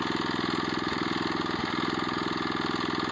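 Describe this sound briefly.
Small engine of a two-wheel walking tractor running steadily.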